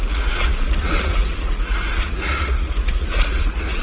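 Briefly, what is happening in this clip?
Wind buffeting the microphone with a steady low rumble, over water sloshing and splashing around a stand-up paddleboard on a light sea swell.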